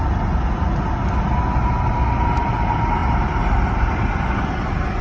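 Steady low rumble inside a 2015 Porsche Cayenne's cabin, engine and road noise coming in through a side window that is stuck open. A faint steady whine sits above the rumble.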